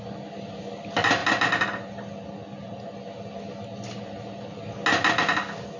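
A metal spoon clattering against the rim of a pressure cooker pot in two short, rapid rattling bursts, about half a second in and again near the end, as ghee is knocked off the spoon into the pot.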